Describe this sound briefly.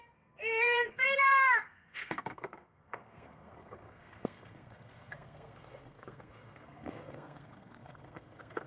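Two Beyblade spinning tops whirring faintly and steadily on the floor of a plastic basin.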